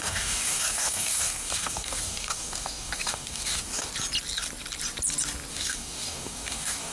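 Tasmanian pademelon chewing a piece of apple: faint, irregular crunching clicks, thickest in the first few seconds.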